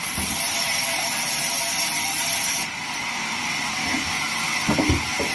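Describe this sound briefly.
Large vertical bandsaw resawing timber slabs.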